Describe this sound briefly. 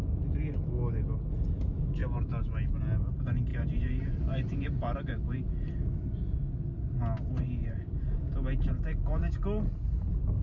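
A steady low rumble of road and engine noise inside a moving car, with a voice talking on and off over it.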